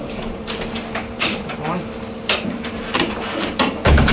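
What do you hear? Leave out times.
Coffee machine humming steadily.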